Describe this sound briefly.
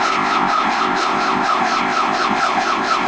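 A few clicks and knocks.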